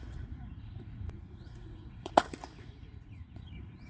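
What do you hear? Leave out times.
Cricket ball cracking off a bat and smacking onto a concrete practice pitch.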